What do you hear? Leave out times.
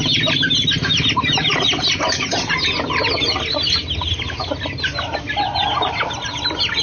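A flock of young chickens peeping continuously in a high chorus of short calls.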